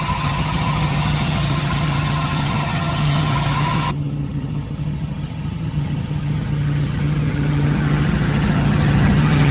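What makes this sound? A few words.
pickup truck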